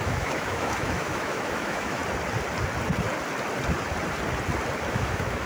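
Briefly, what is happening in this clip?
Rushing mountain stream, a steady rush of water, with a few short low thumps.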